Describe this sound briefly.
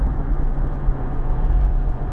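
Ferrari 458 Spider's V8 engine running under way, heard from the open cockpit with the top down and wind noise.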